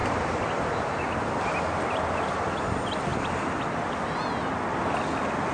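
Steady outdoor background noise, an even wash with no distinct events, with a few faint short high chirps scattered through it.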